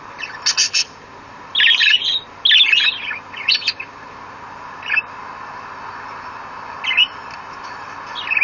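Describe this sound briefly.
Parakeet chirping and chattering in quick runs of short, high chirps.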